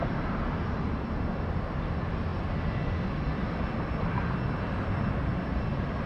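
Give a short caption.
Jet engines of a departing Boeing 757-300: a broad, steady rumble with slow swells that fades gradually as the aircraft climbs away.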